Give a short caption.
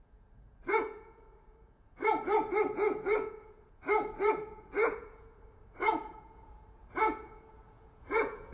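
A dog barking over and over, in quick runs of two to seven barks with short pauses between the runs.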